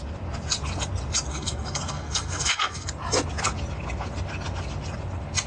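Eating sounds: scattered crackling clicks of cooked lobster shell being handled and pulled apart by hand, along with chewing.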